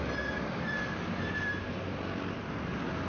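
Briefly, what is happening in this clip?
Dense city road traffic: motorcycles, buses and cars running together, with a few short horn toots.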